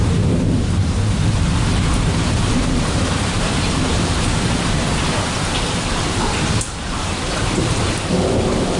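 Thunderstorm: steady rain hiss with a low, rolling rumble of thunder, strongest in the first couple of seconds.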